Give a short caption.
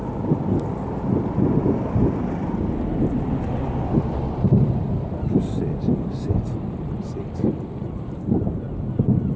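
Distant fireworks going off.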